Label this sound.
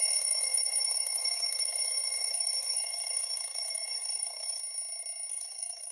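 tone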